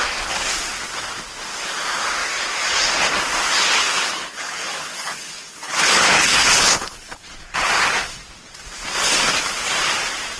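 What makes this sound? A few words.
snow scraping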